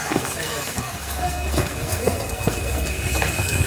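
Hurried footsteps of a group of people on a concrete alley, an irregular run of knocks and scuffs over a low rumble from the moving handheld microphone.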